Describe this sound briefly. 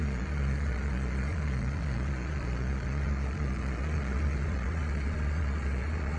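Engine of a motorized outrigger boat (bangka) running steadily under way, a low drone heard from on board, with a rush of wind and water over it.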